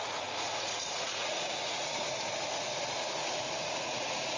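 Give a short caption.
Pellet burner running at full power: a steady rushing hiss of its combustion fan and flame, with a few faint clicks.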